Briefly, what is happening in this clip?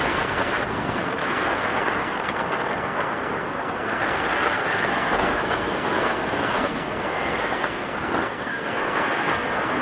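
Wind rushing over the microphone of a camera on a tandem paraglider in flight: loud, steady wind noise.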